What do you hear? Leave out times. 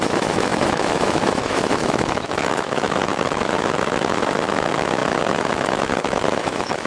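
Street go-kart ride audio played back sped up: a dense, rapid crackling clatter of small kart engines and traffic noise.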